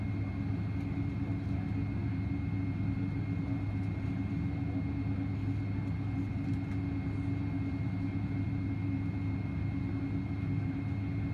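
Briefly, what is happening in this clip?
Steady cabin noise inside a Boeing 777-200 with its engines at idle on the ground: a low, even drone with a thin, steady high whine over it.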